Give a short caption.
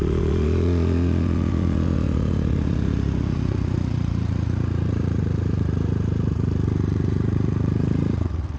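Off-road motorcycle engine heard from the rider's seat while under way.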